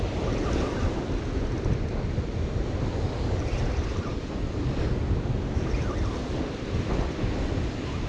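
Wind buffeting the microphone over the steady wash of surf breaking on a pebbly beach.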